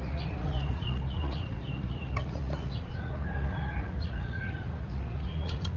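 A rooster crowing in the background with drawn-out calls, over a steady low rumble. A few sharp clicks come near the end.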